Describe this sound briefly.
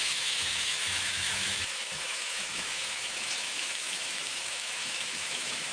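A huge 8 kg slab of beef steak searing in oil on a hot grill pan, sizzling steadily.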